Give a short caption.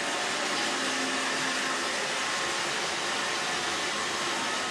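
iRobot Roomba 650 robot vacuum running steadily on a hard tile floor: an even whirring hiss from its suction fan and brushes.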